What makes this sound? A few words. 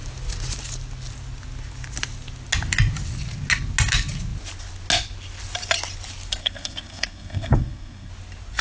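metal parts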